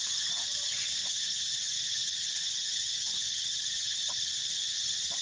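Steady, high-pitched drone of an insect chorus, with a few faint short chirps mixed in.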